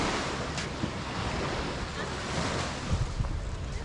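Waves washing on a beach in a steady hiss, with wind buffeting the microphone and a stronger gust about three seconds in.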